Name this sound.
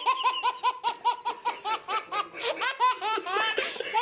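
child laughter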